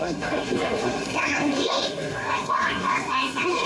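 Children's voices talking and calling out, with the voices growing louder from about a second in.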